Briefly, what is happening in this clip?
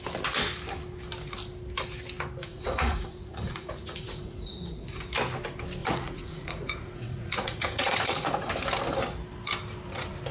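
Hydraulic floor jack under the front of a van being worked: irregular metallic clicks and clanks in several clusters, over a faint steady hum.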